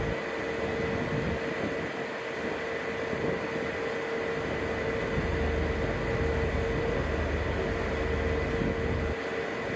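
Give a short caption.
Ship's engine running steadily under way: a constant hum with a steady mid-pitched whine, over a low rumble that swells and fades.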